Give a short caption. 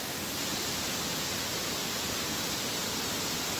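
A waterfall rushing.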